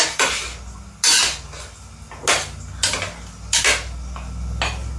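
Metal spoon stirring stew in a stainless steel pot, clinking against the pot's side about six times, the loudest a little over a second in. A low steady hum runs underneath.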